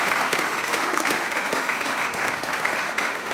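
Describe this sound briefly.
Audience applauding.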